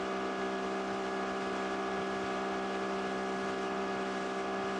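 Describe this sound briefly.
Mercury outboard motor on a ski boat running steadily at towing speed, with water and wind noise.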